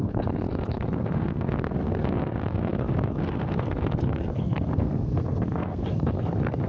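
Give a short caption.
Wind buffeting the microphone: a loud, steady rumbling noise without any pitch, with a few light clicks scattered through it.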